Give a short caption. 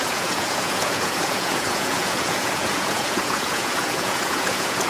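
Steady rushing of a flowing stream.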